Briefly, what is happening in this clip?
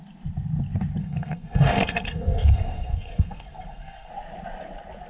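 Underwater recording.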